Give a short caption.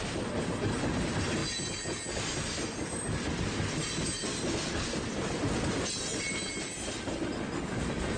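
Freight train tank cars rolling past at close range, their steel wheels clattering steadily over the rail joints, with brief faint high-pitched wheel squeals now and then.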